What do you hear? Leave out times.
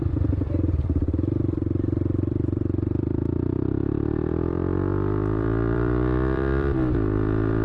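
Yamaha R15 V3's single-cylinder engine running under way.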